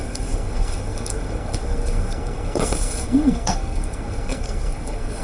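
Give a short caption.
A few scattered sharp clicks and taps from handling tableware and takeout food containers during a meal, over a low steady hum.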